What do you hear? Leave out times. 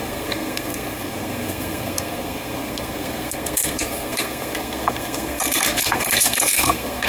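Small clicks and taps of a hook tool working against the valve body rod and linkage of a 48RE automatic transmission.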